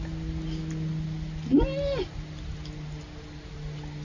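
A cat meowing once, about two seconds in: a single call of about half a second that rises and arches in pitch.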